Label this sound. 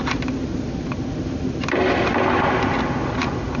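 organ console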